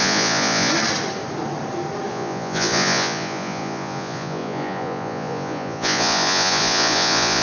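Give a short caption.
Electric arc welding.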